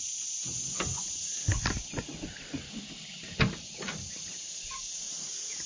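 Chicken coop door being unlatched and opened: a few scattered clicks and knocks, the sharpest a little past halfway, over a steady high chirring of crickets.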